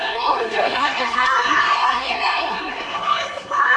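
Several voices calling and shouting across a sports pitch during play, overlapping one another with no clear words.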